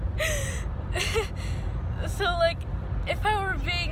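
A woman laughing hard: breathy gasping bursts early on, then high, wavering laughs in the second half. Under it runs the steady low rumble of road noise in a moving car's cabin.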